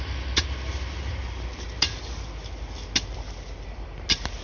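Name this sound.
hoe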